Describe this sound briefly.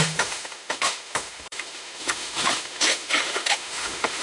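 Machete chopping and trimming bamboo stalks.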